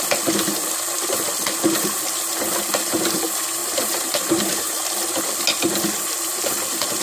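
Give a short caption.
Water jetting from a pipe onto a small bamboo water wheel and splashing down into a pond, a steady rush and patter.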